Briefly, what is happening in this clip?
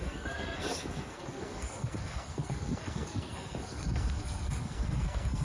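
Hoofbeats of a show-jumping horse cantering on a sand arena.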